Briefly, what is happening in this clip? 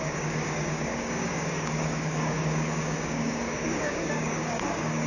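Busy indoor mall ambience: a crowd chattering with a steady low hum underneath and a few sharp clicks.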